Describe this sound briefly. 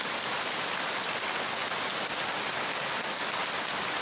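Light rain falling steadily, an even patter of many small drops, from an added rain-sound recording.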